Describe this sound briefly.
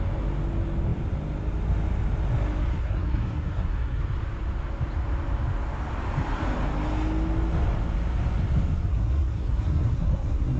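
A car driving, with steady low engine and road rumble and wind buffeting the microphone.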